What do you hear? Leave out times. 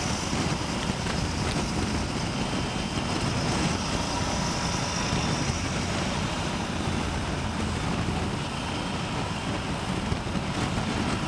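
Motorcycle cruising on the open road: steady wind rush and rumble over the microphone, with the engine's hum underneath drifting slightly up and down in pitch as the speed changes.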